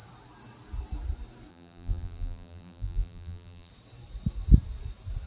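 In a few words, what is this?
cricket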